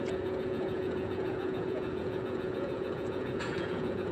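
Metre-gauge diesel locomotive's engine running with a steady low hum as the locomotive moves slowly in for coupling. Two brief metallic clicks cut through it, a faint one just after the start and a louder one near the end.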